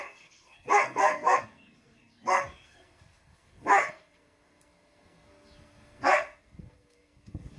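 Young German Shepherd barking: seven sharp single barks, a quick run of three among them about a second in, the rest spaced a second or more apart.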